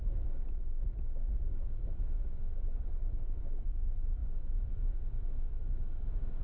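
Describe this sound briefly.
Jeep driving along an off-road trail: a steady low rumble of engine and drivetrain with no letup.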